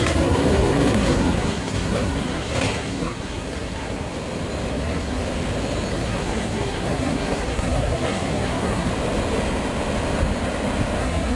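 Tail end of an intermodal freight train rolling past on the rails, its wheels clattering, with a sharp clank about two and a half seconds in. The rumble then drops away as the train moves off, leaving a lower steady noise.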